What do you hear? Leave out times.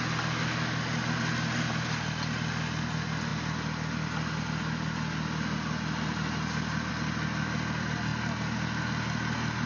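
Massey Ferguson 147 tractor engine running steadily under load as it pulls a tine cultivator through tilled soil, with an even, unchanging note throughout.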